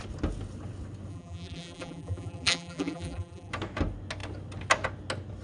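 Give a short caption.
Small irregular plastic clicks and handling rustle as a phone-line cable is worked into its jack, over a low steady hum.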